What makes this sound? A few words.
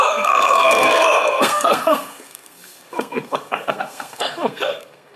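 burp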